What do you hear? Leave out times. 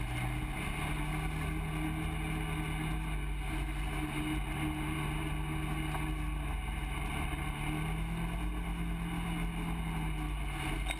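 ATV engine running steadily as the quad rides.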